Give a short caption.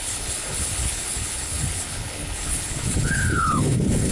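Heavy rain falling as a steady hiss.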